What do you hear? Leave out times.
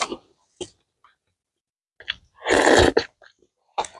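Close-miked eating and drinking sounds.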